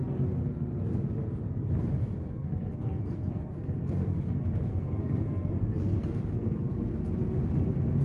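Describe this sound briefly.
A city bus driving along a street, heard from inside the passenger cabin.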